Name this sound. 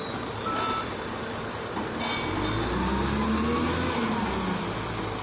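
wheel loader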